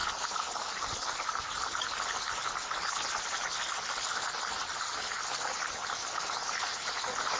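Pot of food bubbling on a gas burner: a steady fine crackle of simmering.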